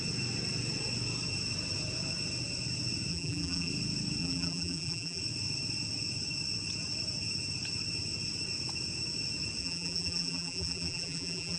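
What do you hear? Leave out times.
A steady, unbroken high whine holding two pitches, typical of a chorus of forest insects, over a continuous low rumble.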